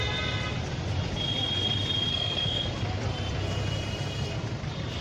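Busy street traffic: a steady hum of engines with horns sounding on and off, a cluster of horn tones right at the start and more later.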